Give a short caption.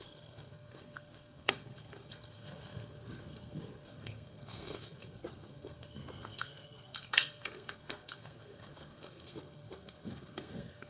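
Close-up eating sounds: chewing and biting with crisp crunches, scattered irregularly, as a person eats rice and curry by hand along with raw cucumber.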